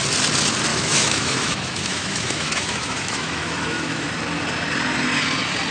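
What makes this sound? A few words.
plastic bag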